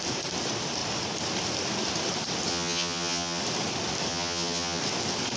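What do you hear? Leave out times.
Heavy rain falling steadily, with scattered sharper ticks of drops landing close by.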